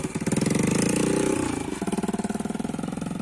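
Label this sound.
motorcycle engine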